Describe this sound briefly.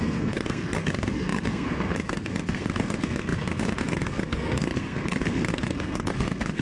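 Aerial fireworks shells bursting overhead.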